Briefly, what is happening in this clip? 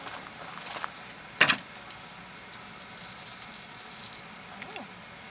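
Horse hair sizzling and crackling as it is laid on a hot, unglazed raku pot, in two spells of hissing crackle.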